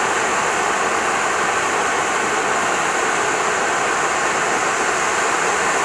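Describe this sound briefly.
Black Cat Titanium Fountain ground firework burning.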